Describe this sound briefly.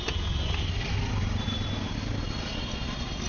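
Road traffic noise.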